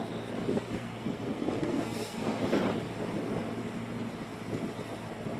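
Motorbike riding along at a steady pace: the engine's steady hum under wind buffeting on the microphone.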